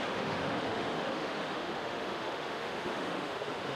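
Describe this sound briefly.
Small sea waves breaking and washing along a pebble and rock shore.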